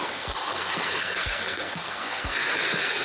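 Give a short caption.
Small sea waves washing against shoreline rocks.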